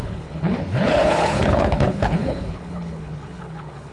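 Pagani Huayra's twin-turbo V12 blipped, the revs rising and falling with a few sharp cracks about two seconds in, then settling to a steady low idle.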